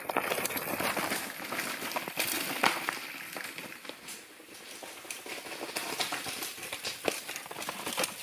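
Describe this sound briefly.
Mountain bike tyres crunching and clattering over loose rock, full of rapid crackling clicks, swelling and fading several times as riders come through.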